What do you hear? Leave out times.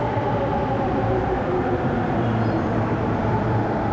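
Chuo-Sobu Line electric commuter train pulling into the platform. Its motors give an electric whine that slides slowly down in pitch as the train brakes, over the rumble of the wheels.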